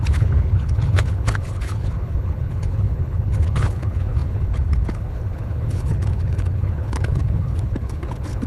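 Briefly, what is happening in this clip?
A corrugated cardboard box shell being handled and turned in the hands, giving many small taps, scrapes and crinkles, over a steady low hum.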